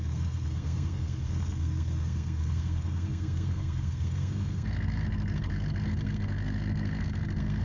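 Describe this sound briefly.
Ford 302 small-block V8 of a 1979 Ford Galaxie 500, carburetted and fitted with a crossflow exhaust, running.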